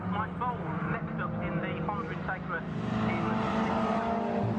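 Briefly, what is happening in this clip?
Several racing hatchback engines revving hard through a corner, one after another, their pitch climbing and dropping with throttle and gear changes.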